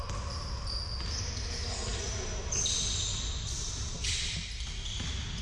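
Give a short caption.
Basketball game in a sports hall: a basketball being dribbled on the court and sneakers squeaking as the players move, over a steady low rumble.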